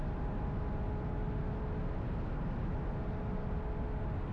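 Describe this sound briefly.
Ferrari GTC4Lusso with a Capristo exhaust cruising at road speed, heard from a camera mounted on the car's exterior. A steady rush of wind and tyre noise dominates.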